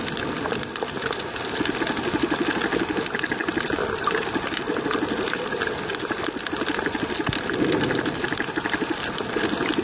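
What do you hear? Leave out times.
Underwater ambience on a shallow coral reef, heard through a submerged camera.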